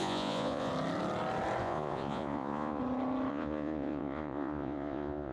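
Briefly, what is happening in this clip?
Two cars launching side by side down a drag strip at full throttle.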